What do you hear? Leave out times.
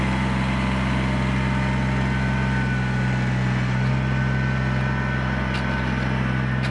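Kubota BX23S compact tractor's three-cylinder diesel engine running steadily at a constant speed.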